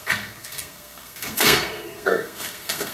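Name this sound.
bicycle wheel axle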